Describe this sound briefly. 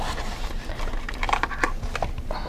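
Small art supplies clicking and rustling as someone rummages through them by hand, searching for a watercolor palette.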